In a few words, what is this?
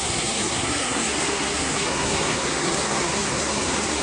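waterfall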